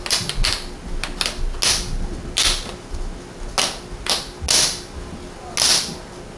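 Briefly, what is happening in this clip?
Tegu magnetic hardwood blocks snapping together as each one is set into place, a sharp wooden click-clack about fifteen times at irregular spacing, some louder than others.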